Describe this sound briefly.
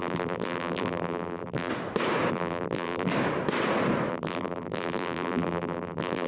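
Fireworks display.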